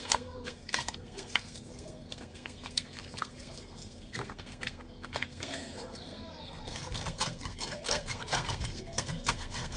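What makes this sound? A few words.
whisk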